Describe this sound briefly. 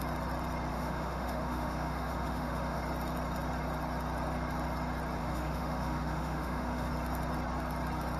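Stick-welding arc burning steadily over the running engine of a Hobart Champion Elite engine-driven welder under welding load.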